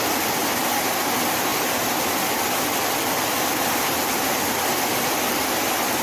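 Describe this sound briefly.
Heavy rain pouring down hard, a loud, steady, even rush of falling water.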